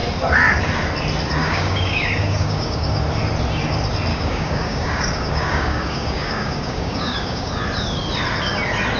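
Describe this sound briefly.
Outdoor daytime ambience.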